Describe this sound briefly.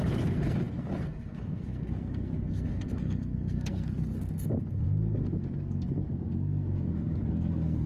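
A Hyundai car driving, heard from inside the cabin: engine running with road and wind noise, the engine note rising and falling.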